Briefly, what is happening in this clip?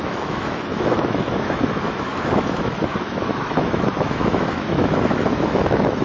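Wind rushing over a microphone held out of a moving truck's window. Under it are the truck running and a homemade A-drag scraping and plowing through snow, all blended into one loud, steady noise with a low rumble.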